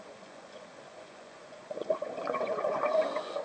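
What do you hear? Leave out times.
Scuba diver's breathing through a regulator, heard underwater.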